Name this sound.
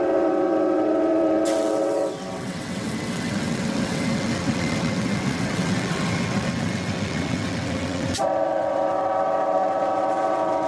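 train horn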